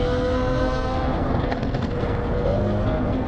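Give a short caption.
Straight-piped Lamborghini Aventador V12 running on the road ahead, its exhaust note climbing slowly in pitch and stepping to a new pitch at a few gear changes, over steady road and wind noise.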